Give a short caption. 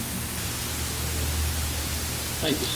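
Room tone of a meeting hall: a steady hiss with a low hum and faint, indistinct voices.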